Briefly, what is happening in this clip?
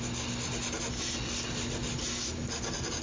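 Graphite pencil scratching across drawing paper in short, irregular sketching strokes.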